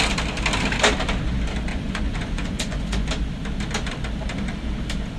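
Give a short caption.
Storm rain and hail pelting the window glass: irregular clusters of sharp ticks over a steady rushing downpour with a low wind rumble.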